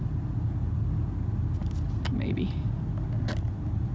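Steady low room hum, with a few light clicks and taps as the recording phone is handled and moved closer, and a brief murmur of voice about halfway through.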